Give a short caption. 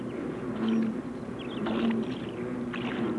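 A giant toad grappling with a frog it is swallowing in leaf litter.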